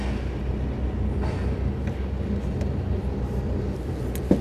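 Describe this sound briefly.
Steady low drone of a vehicle driving, engine and road noise heard from inside.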